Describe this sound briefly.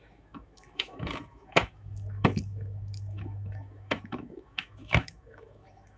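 Close-up chewing with irregular wet mouth smacks and sharp crunchy clicks. A low hum comes and goes underneath.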